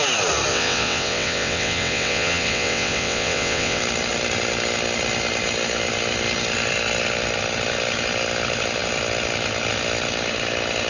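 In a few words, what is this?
chainsaw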